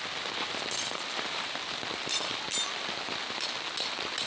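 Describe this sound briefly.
Steady rain, with many separate drops tapping sharply on a nearby surface.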